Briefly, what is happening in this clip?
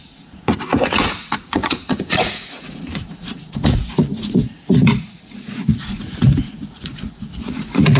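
The clips of a BMW F30's plastic engine air filter housing being pried loose and the lid worked free: a run of irregular sharp clicks, snaps and hollow plastic knocks.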